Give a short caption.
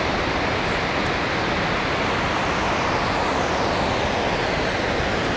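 Steady rushing noise, even throughout, with no distinct events.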